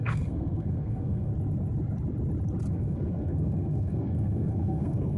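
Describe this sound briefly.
Steady low rumble inside the cabin of a Boeing 747 in flight: the noise of its four jet engines and the air rushing past the fuselage, with a few faint clicks.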